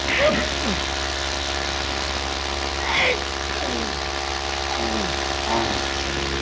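A biplane's piston engine running with a steady drone, with several falling yells from men fighting over it every second or two.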